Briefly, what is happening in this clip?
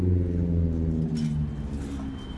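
New Flyer XDE60 articulated diesel-hybrid bus slowing as it pulls in to the stop.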